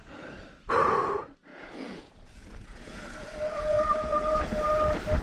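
Mountain bike disc brakes squealing in a steady high tone that breaks off and resumes, from about halfway through, over the rumble of the tyres on a dirt trail, just after the rider says he has no brakes left. A short burst of noise about half a second in.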